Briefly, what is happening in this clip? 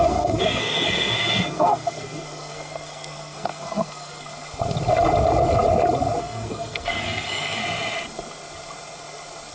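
A scuba diver breathing through a regulator underwater.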